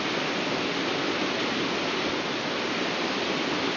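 Steady rush of flowing creek water, an even, unbroken noise with no change in level.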